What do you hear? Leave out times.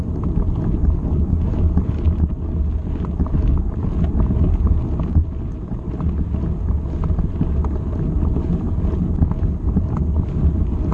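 Wind buffeting an action camera's microphone over the steady rumble of mountain bike tyres rolling on a gravel track.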